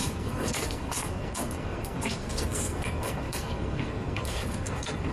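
Eating sounds: irregular small clicks and scrapes of plastic forks in foam takeout boxes, with chewing of noodles and meat.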